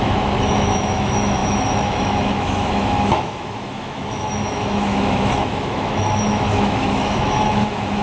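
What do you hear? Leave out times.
Packer garbage truck running with its diesel engine and packer hydraulics working steadily under a whine.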